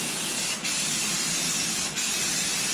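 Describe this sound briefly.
Rust-Oleum 2X aerosol spray paint can spraying.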